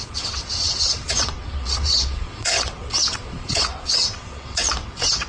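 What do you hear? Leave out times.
Reefs RC 444 steering servo whining in short, high-pitched chirps as it swings the RC crawler's front wheels back and forth.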